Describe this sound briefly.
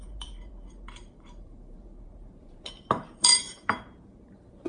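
A spoon clinking against a small ceramic bowl and a glass blender jar as spices are scraped in.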